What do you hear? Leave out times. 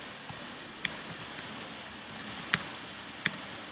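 Typing on a computer keyboard: irregular key clicks, a few of them louder, over a faint steady hiss.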